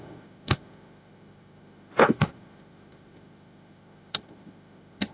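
A handful of sharp single clicks from computer input at a desk, about five spread over several seconds, two in quick succession a little past two seconds in, with near quiet between them, made while logging into an email account.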